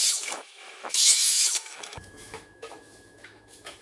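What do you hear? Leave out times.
Bauer 10-inch sliding compound miter saw running and cutting through a test board.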